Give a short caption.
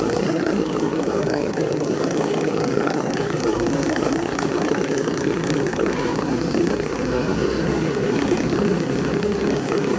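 Racing kart's small single-cylinder engine running hard close to the microphone.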